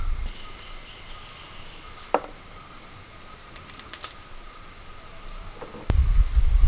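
Knife working by hand: a few light clicks and taps as tomato is cut into a clay pot and garlic cloves are peeled, over a steady insect drone. A loud low rumble fades out just under half a second in and comes back suddenly about five and a half seconds in.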